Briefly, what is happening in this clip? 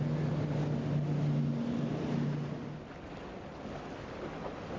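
Big center-console boats on multiple high-powered Mercury outboards running at speed through inlet chop: a steady outboard drone over rushing water and hull spray.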